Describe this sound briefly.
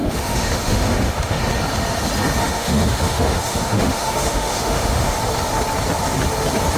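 Passenger train running along the track, heard from on board: a steady rumble and rattle of wheels on rail.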